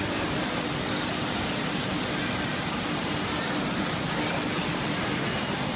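Steady running noise of an MSS Soliwood-2 automatic sanding machine for wooden table legs, its motors, sanding heads and conveyor belt going at an even level.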